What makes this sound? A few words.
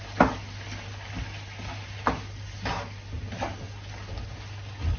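salt grinder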